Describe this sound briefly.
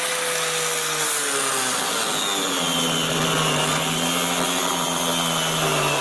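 A power tool's spinning cutting disc sawing through a Candy washing machine's glued plastic tub. The motor whine sags and recovers as the disc bites into the plastic.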